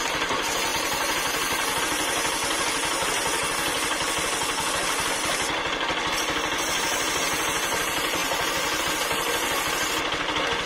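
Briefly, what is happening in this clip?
Motorcycle engine idling steadily in gear, turning the rear wheel and chain so the chain can be lubricated.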